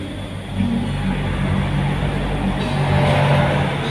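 A motor vehicle passing, its low engine hum steady while the road noise swells louder near the end.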